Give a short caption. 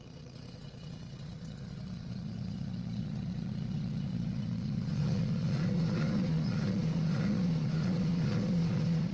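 Arctic Cat T660 snowmobile's Suzuki three-cylinder four-stroke engine idling.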